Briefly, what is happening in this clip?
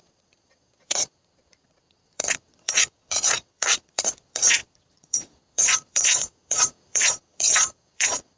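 A series of short rasping scrapes: two single ones.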